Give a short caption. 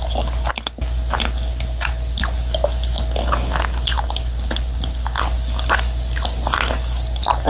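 Close-miked chewing of a soft, chewy cream-cheese-filled glutinous rice cake (chapssaltteok).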